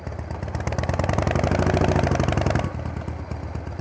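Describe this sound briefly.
Harley-Davidson Panhead V-twin engine running.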